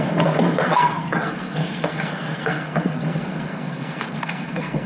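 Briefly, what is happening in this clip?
Hand tools and metal fork parts clicking and clinking as a motorcycle front fork leg is refitted and tightened.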